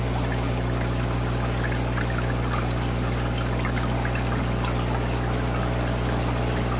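Hatchery water trickling steadily through a coffee filter into a bottle, with brine shrimp caught in the filter, over a steady low hum.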